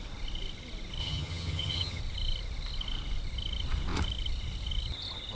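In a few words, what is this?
crickets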